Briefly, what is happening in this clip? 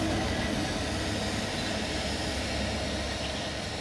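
Diesel-hauled train passing close by at speed.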